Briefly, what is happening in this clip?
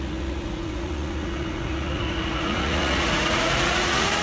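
Three Nidec W12E12BS11B5-57 6500 RPM server fans on a water-cooling radiator spinning up.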